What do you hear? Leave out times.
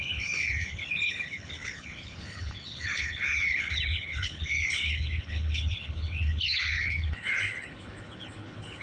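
Many small birds chirping and calling outdoors.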